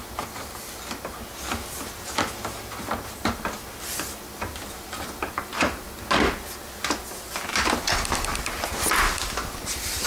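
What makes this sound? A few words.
control panel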